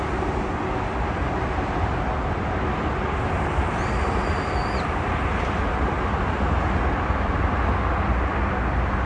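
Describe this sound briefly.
Steady rush of distant expressway traffic.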